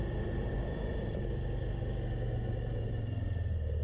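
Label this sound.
snowmobile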